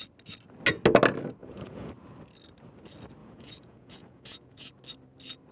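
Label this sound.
ratchet wrench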